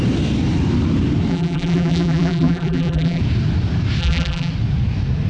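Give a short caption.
Embraer E195-E2 jet airliner taking off, its two geared turbofan engines at take-off power.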